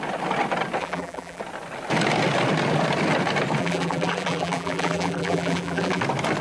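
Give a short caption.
Horse-drawn carriage on a gravel drive: wheels and hooves crunching in a steady, dense crackle.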